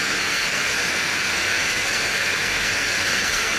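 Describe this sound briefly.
Water cascading down a narrow cave passage close by: a steady, even rushing.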